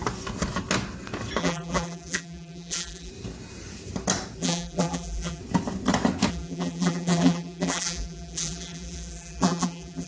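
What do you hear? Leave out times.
Phillips screwdriver backing out the main board's mounting screws from a TV's sheet-metal back panel: irregular small clicks and light metallic clinks of the driver tip and screws, some in quick clusters.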